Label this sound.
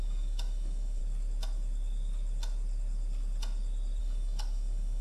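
clock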